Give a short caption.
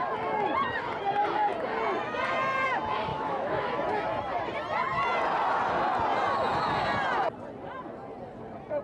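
Spectators at a football game shouting and cheering during a play.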